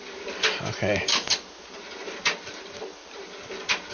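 Slide projector mechanism clicking as slides are changed: several sharp clicks, spread irregularly over a steady tape hiss. A short, low voiced murmur comes about a second in.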